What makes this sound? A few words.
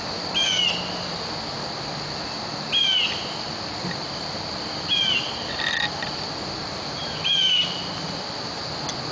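insects and bird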